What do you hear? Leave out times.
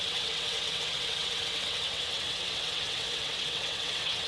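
Crinkle-cut potato slices deep-frying in oil in a pan: a steady sizzle.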